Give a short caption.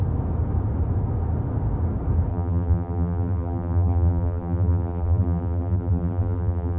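A car driving on town roads: a steady low rumble of engine and tyre noise.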